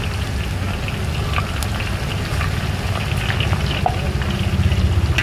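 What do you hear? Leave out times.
Thin banana slices deep-frying in a wok of hot oil, the oil sizzling and bubbling steadily, with scattered sharp clicks of the metal wok spatula against the wok.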